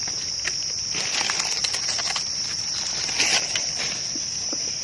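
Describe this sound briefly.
A steady, high-pitched insect chorus trilling without a break, with scattered short rustles and clicks from leaf litter being handled.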